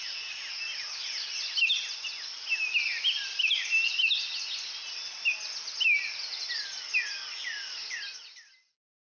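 Birds calling: many short chirps that slide down in pitch, over a steady high background chorus. The sound fades out about eight seconds in.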